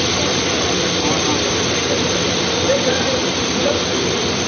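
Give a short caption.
Steady roar of a gas burner heating a large flat iron tawa, with chopped onions frying on it.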